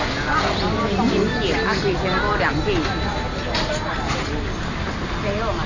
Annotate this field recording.
Street after work, Sony PCM D50 + Soundman OKM II